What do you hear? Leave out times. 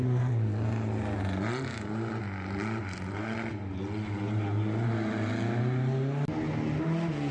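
Rally car engine revving hard.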